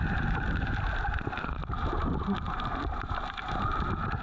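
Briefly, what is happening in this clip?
Boat engine running steadily.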